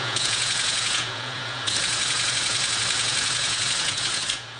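Teletype Model 33 ASR's typing unit clattering as it cycles, in two spells, a short one and then a longer one that stops near the end, over the steady hum of its motor. It is the machine chattering in line mode, stopping and starting as its 20 mA current loop is switched by hand.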